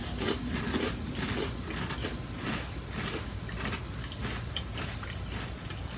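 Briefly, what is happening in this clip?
Wavy potato chips (Lay's Wavy Funyuns Onion flavor) being bitten and chewed.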